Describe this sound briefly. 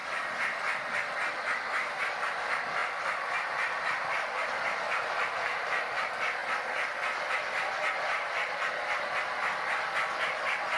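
Model railway trains running round the layout: a steady whirring of small motors and wheels with a fast, even clicking over the track.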